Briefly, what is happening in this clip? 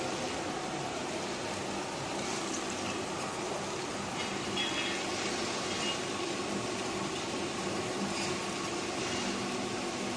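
Tyre buffing machine running steadily, its rasp grinding rubber off a spinning 12.00-24 truck tyre, with a steady hum and a higher tone under the grinding noise.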